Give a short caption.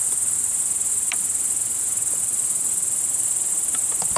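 Steady high-pitched chorus of night-singing insects, crickets or bush crickets, with a few sharp clicks scattered through.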